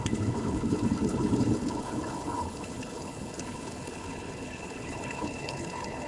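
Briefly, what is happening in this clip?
Underwater ambience.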